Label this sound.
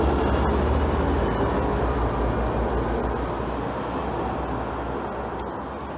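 bus traffic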